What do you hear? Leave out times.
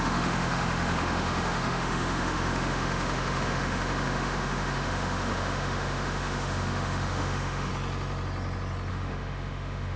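Tractor engine running steadily while it pulls a three-row plastic-mulch bed shaper.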